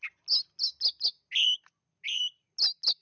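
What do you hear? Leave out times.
Long-tailed shrike calling.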